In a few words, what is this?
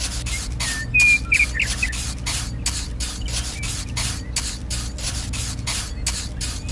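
trowel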